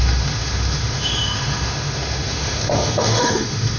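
Drumstick and brinjal thokku simmering with a faint sizzle in an earthenware pot over a low steady rumble. A little past two and a half seconds in there are a couple of short clay-on-clay knocks as the pot's earthenware lid is handled.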